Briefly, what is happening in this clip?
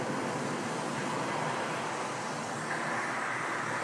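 Artificial indoor rainstorm: sprayed water pouring down onto a shallow pool and wet pavement in a steady, loud hiss that swells and eases a few times.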